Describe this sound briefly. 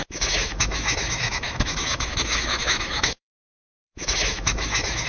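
A marker scribbling in many quick, scratchy strokes.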